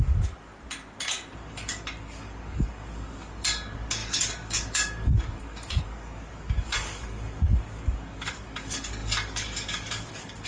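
Small metal clicks and clinks from hand tools and a bolt being worked out of a bicycle's front fork crown, with a few low knocks, becoming a run of quicker ticks near the end.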